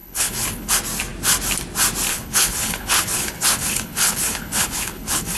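Chest compressions on a CPR training manikin with defibrillator pads and a CPR feedback sensor on its chest: a rubbing, crinkling stroke with each push, about two a second. The compressions are too shallow by the rescuer's own account.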